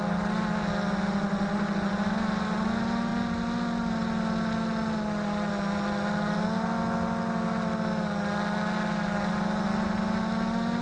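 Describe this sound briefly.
Multirotor drone's electric motors and propellers hovering, heard from its onboard camera: a steady, loud buzzing whine whose pitch wavers up and down as the motors correct.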